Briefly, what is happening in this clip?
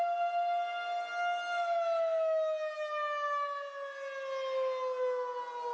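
Federal Signal 2001-DC rotating electromechanical warning siren sounding the attack signal.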